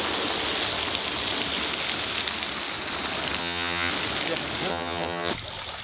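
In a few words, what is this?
waterfall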